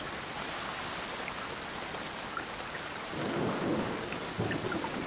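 Heavy rain falling steadily, with a low rumble of thunder swelling up about three and a half seconds in and a smaller one near the end.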